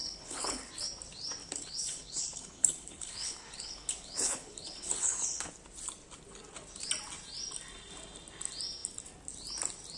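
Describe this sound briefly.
Fingers squelching and mixing rice with curry on a steel plate, in soft wet clicks. Over it a small bird chirps again and again in quick runs of short falling chirps.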